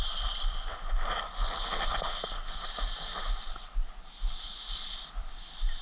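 Outdoor ambience: wind rumbling on the microphone, with a high buzzing hiss that comes and goes in spells of about a second, and a couple of light clicks about one and a half seconds in.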